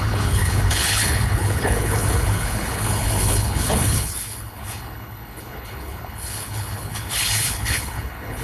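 Coal hopper wagons of a freight train rolling past close by: a steady low rumble of wheels on rail that eases about halfway through. Two short surges of high hiss come through, one about a second in and one near the end.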